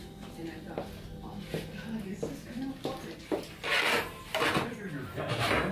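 Kitchen handling sounds of baked pies in glass dishes being lifted out of an oven and set on wire cooling racks: light clicks and knocks over a faint steady hum, then three louder scraping clatters, the first about three and a half seconds in and the loudest.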